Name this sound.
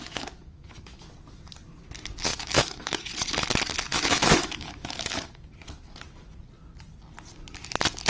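card pack wrapper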